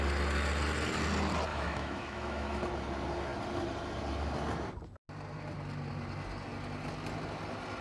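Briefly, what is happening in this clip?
Lionel PRR speeder model running on three-rail O-gauge track: its small electric motor and gears whirring with the wheels rolling on the rails.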